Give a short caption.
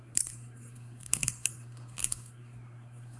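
Plastic snap-link wacky track fidget chain being twisted by hand, its links clicking and snapping at irregular moments, with about ten sharp clicks, a few in quick pairs or clusters.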